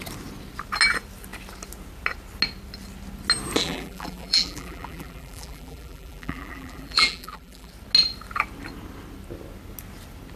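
Scattered sharp metallic clicks and clinks, about nine in all and the loudest two about two-thirds of the way through, as a metal brake piston is worked against the bore of a Yamaha TDR250 rear brake caliper. The piston will not go in past a replacement dust seal that stands too proud in the bore.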